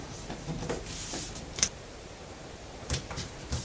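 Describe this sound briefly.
Paper template being cut and handled on a wooden board.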